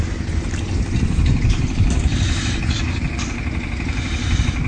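An engine running steadily: a low rumble, with a faint thin high whine running through it from about one and a half seconds in.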